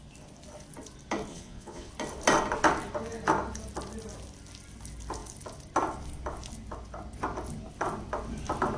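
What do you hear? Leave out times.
A hand mixing a wet masala paste in a glass bowl: fingers squishing through the paste and scraping against the glass in short, irregular strokes.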